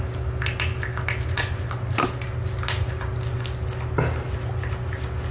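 A few short, sharp clicks and taps, the loudest about two seconds in, as a rubber-gloved hand handles a small pump bottle of gel and works at a bathtub drain. Under them runs a steady low hum.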